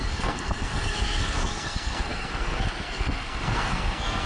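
Electric go-kart being driven around a track, heard from on board: a steady electric motor whine over a heavy low rumble, with a few short knocks.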